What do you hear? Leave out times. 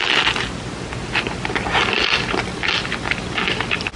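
Crisp crust of a toasted chocolate-filled bagel crackling and crunching as it is broken apart by hand.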